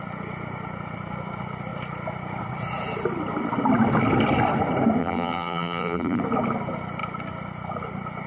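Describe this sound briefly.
Scuba diver's regulator breathing underwater: exhaled bubbles gurgling in long bursts with quieter gaps between.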